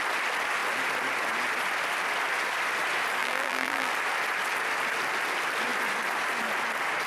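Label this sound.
audience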